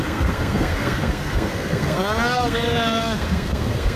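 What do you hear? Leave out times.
Wind buffeting the microphone and water rushing past on board a racing trimaran under sail, a steady loud rush.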